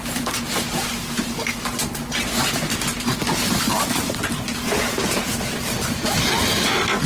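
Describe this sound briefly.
Chihuahuas' claws pattering and ticking on a sheet-covered floor as the dogs move about.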